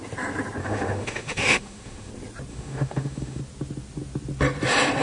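Water swishing around a stand-up paddle blade: two strokes, one about a second in and one near the end, over a faint low hum.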